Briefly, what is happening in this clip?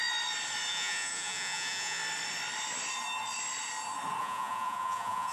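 Horizontal milling machine running with a steady whine.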